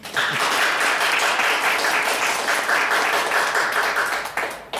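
Audience applauding, many hands clapping at once; it starts about half a second in and dies away near the end.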